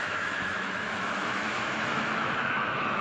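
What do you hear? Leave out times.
Car tyres squealing in long skids, with the engine revving, as a car slides through drifts on pavement.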